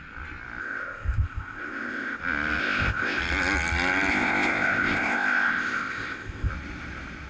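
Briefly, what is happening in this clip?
Kawasaki KX250F four-stroke single-cylinder motocross engine under race riding.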